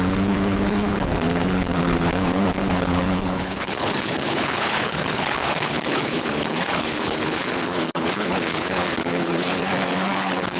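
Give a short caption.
Kawasaki KX250F dirt bike's single-cylinder four-stroke engine running hard at speed, heard close up from a camera mounted on the bike.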